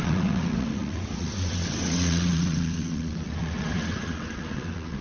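Underfloor diesel engines of a CrossCountry Voyager train departing, the carriages passing close by: a steady low engine drone with a rush of air and wheel noise, beginning to fade as the train draws away near the end.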